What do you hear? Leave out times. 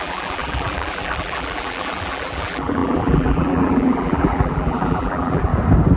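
A few footsteps on a dirt trail.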